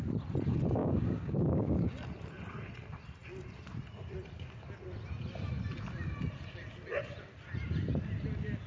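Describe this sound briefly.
Dogs playing rough at close range.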